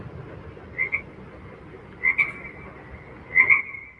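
A repeated animal call: a short high double note, heard three times about a second and a half apart, each louder than the last, over a faint steady hiss.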